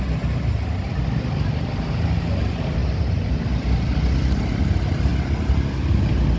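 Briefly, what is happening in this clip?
Street traffic.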